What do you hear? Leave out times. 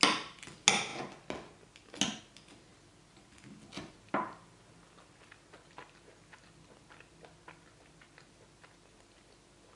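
Crisp, sugar-glazed crust of a toasted slice of milk bread crunching.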